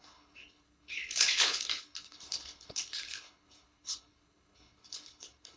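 Eating fried chicken: a loud, dense crunching burst about one and a half seconds in, then scattered small crunches and clicks of chewing.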